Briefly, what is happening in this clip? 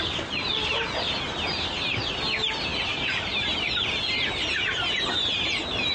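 A flock of caged young chickens peeping without pause: many short, high, falling chirps overlapping one another.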